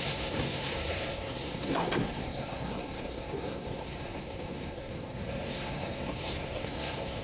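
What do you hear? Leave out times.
Surmai (king mackerel) steaks sizzling as they shallow-fry in oil in a pan, a steady hiss. A few clicks of a wooden spatula against the pan.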